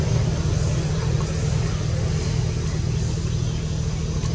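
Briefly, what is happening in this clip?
A steady low engine hum runs throughout.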